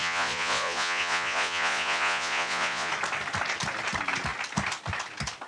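Audience applause, dying away gradually.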